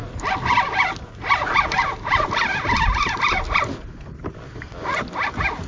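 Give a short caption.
Fishing reel being cranked to bring in a hooked fish: a scratchy whirring of reel and line that comes and goes.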